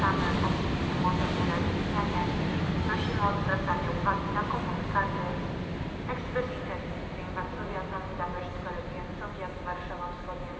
Railway Station, Katowice, Poland - (54) Train anouncements at the railway station
Train anouncements at the railway station.
binaural recording with Soundman OKM + ZoomH2n
sound posted by Katarzyna Trzeciak
województwo śląskie, Polska